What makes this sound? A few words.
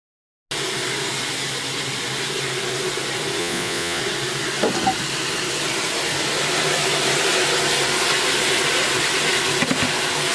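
firebox fire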